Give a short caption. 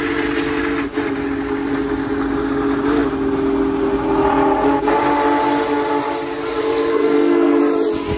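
Union Pacific Big Boy #4014 steam locomotive blowing a long, loud chime whistle of several notes at once while approaching, growing louder as it nears.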